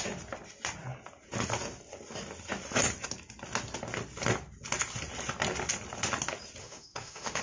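Sealed packaging being pulled open by hand, crinkling and crackling throughout, with sharper snaps about two and a half and four and a half seconds in.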